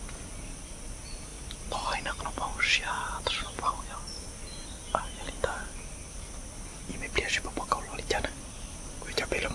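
A man whispering close to the microphone in two stretches of short phrases, with a pause between them.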